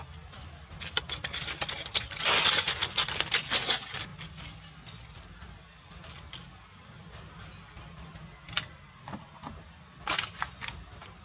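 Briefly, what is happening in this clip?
Scuffling of macaques grappling.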